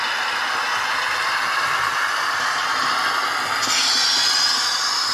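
Model trains running on their test loops: a Märklin H0 E41 electric locomotive with coaches on Märklin K-Track and a KATO N-gauge KiHa 58 railcar on Unitrack, laid over sound-insulating sheets and cork underlay. They give a steady rolling and running noise. About three and a half seconds in, a higher hiss grows louder.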